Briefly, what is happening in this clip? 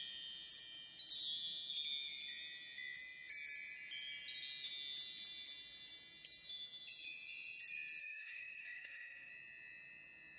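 Wind chimes ringing.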